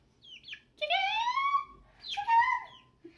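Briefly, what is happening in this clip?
Young pet chicken peeping: a string of short, high, falling peeps.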